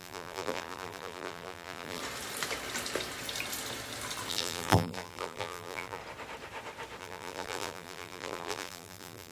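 Paladin Beehive limited-edition shaving brush face-lathering, its wet bristles swirling and squishing lather on the skin with a soft, crackly sound. A single sharp click about four and a half seconds in.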